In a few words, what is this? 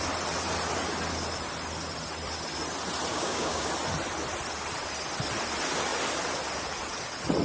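ocean waves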